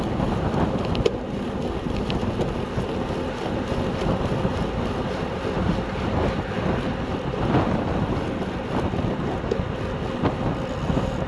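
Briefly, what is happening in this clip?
Steady rush of wind over the microphone of a camera on a racing bicycle at speed.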